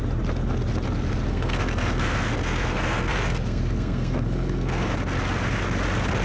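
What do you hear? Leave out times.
Kawasaki VN750 Vulcan's V-twin engine running steadily at cruising speed.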